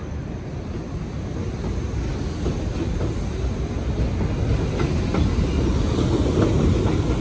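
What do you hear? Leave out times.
R62A subway train on steel rails pulling out of an elevated station.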